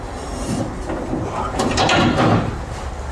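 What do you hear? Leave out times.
Scattered metallic clicks, clinks and knocks as a metal bracket and its bolts are handled and fitted by hand against a truck's frame.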